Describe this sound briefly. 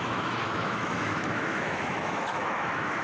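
Boeing 787-8 airliner on low final approach, its jet engines a steady, distant rush of noise.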